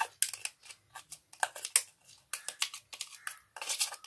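Steel spoon scraping and tapping on an orange plastic hand citrus juicer, clearing pulp and seeds off the reamer: a run of short, irregular scrapes and clicks.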